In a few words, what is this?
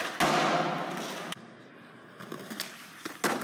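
skateboard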